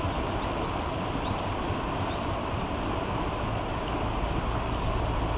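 Steady rushing of a flowing stream, with a few faint short bird chirps about a half, one and a half and two seconds in.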